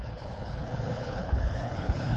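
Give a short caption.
Diesel semi truck pulling a trailer.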